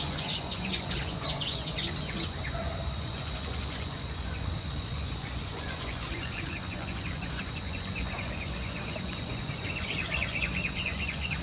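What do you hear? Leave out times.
Steady high-pitched insect drone of the kind cicadas or crickets make, with a few bird chirps over it. A low, even background noise runs underneath.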